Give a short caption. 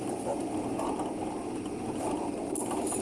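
Steady cabin noise inside an Airbus A380 taxiing on the ground: an even hum of the engines and air system heard from inside the cabin, with a few brief clicks.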